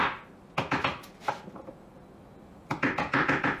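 A small mallet tapping a steel bushing into a drilled hole in a pine board. There are a few separate taps in the first second and a half, then a pause, then a quick run of light taps near the end.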